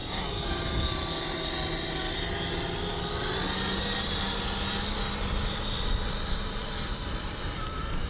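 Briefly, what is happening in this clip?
Electric motor and gear drivetrain of a 1/7-scale RLAARLO MK-07 RC Jeep crawler whining as it works over rock, its pitch shifting with throttle and load, with scattered scrapes and knocks.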